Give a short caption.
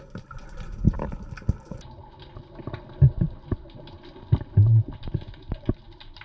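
Water sloshing and gurgling around a snorkeller's camera at or below the surface, with irregular small clicks and knocks.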